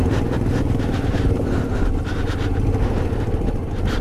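TVS Apache 160 4V motorcycle's single-cylinder engine running steadily as the bike is ridden through a snowmelt water crossing, with scattered short sharp sounds over the engine.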